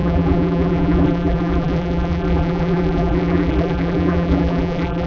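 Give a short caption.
Steady city street traffic noise: vehicles running on the road, with a low engine hum under it.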